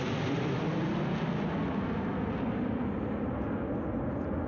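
Formation of Aermacchi MB-339 jet trainers flying low overhead with a loud jet roar. Its high hiss thins out over the last couple of seconds as the jets pull away, leaving a lower rumble.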